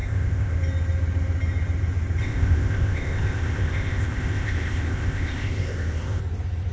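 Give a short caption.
Amtrak passenger train passing close by.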